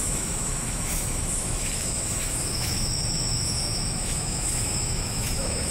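Crickets trilling steadily in a high, continuous tone; a second, slightly lower-pitched trill joins about two and a half seconds in.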